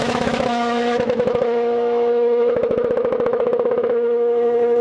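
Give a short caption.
Rally car engine at full throttle, loud.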